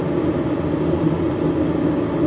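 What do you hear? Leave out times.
Steady droning background noise, even throughout, like a running machine or ventilation. A few faint clicks of eating sound over it.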